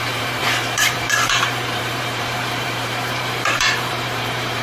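A metal spoon clinking against a stainless steel mixing bowl while dressing watercress with vinaigrette: three quick clinks about a second in and one more near four seconds, over a steady low hum.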